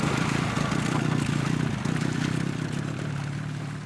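Boat engine running steadily with a low hum over a constant hiss.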